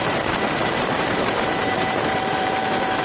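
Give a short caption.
Bell UH-1 Huey helicopter in flight, heard from inside the cabin: steady rotor and turbine noise with a faint high whine over it.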